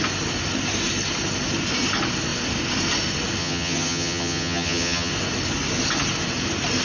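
Lollipop packaging machine running: a steady, dense hissing mechanical noise, with a few faint short clicks now and then.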